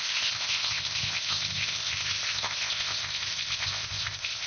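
Whole climbing perch frying in a pan of hot oil, sizzling with a dense, steady crackle of small pops.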